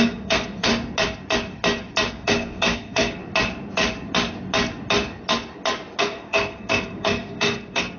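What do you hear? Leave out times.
Hand hammer striking a red-hot 80CrV2 steel knife blade on a 66 lb cast steel anvil, each blow ringing, while the blade's tip is drawn out.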